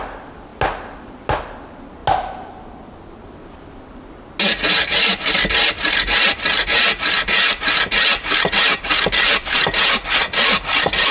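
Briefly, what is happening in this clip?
Axe blows on wood: five sharp strikes with a short ring, a pause.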